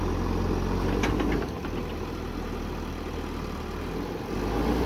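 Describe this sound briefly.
JCB backhoe loader's diesel engine working under load as the front loader bucket pushes brush and roots, its engine note rising and falling several times.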